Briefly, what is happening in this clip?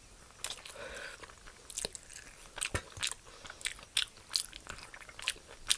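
A person biting and chewing a mouthful of chicken curry and rice, eaten by hand. The mouth sounds come as a steady run of small clicks.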